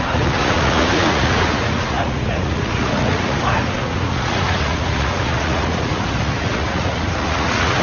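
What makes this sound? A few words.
wind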